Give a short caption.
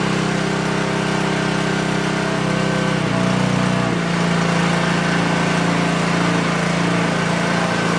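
Honda GX200 single-cylinder four-stroke engine on a long-tail mud motor running steadily.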